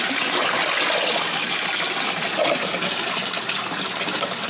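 Murky water and sludge poured from a cut-open plastic jug into a plastic bucket, splashing most strongly in the first second or so and then tailing off to a faint trickle. A short sound breaks in about halfway through.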